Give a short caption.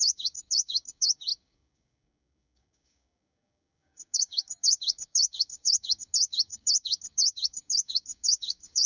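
Cinereous tit (gelatik batu) singing.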